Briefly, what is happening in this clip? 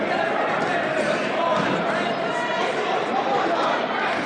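Dodgeball play in a large hall.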